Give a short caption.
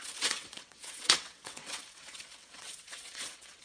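Plastic packaging crinkling and rustling as it is handled and unwrapped.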